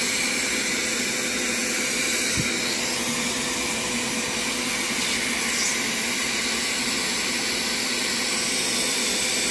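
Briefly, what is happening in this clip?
Hoover PowerScrub XL carpet cleaner running steadily, its motor giving a constant whine while the upholstery hand tool is worked over a wet fabric couch cushion.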